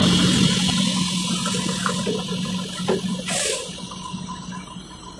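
Compressed air hissing out of a truck's air tank, fading steadily as the pressure bleeds down, with a brief louder spurt about three seconds in.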